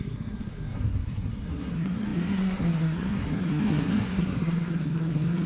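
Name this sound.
motorcycle engine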